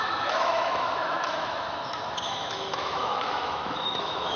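Badminton rackets striking the shuttlecock in a rally, several sharp hits about a second apart, with voices in the background echoing in a large hall.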